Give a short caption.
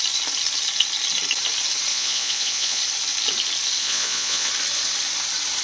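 Paneer cubes sizzling in hot ghee in a frying pan on a low flame: a steady frying hiss with small pops and crackles.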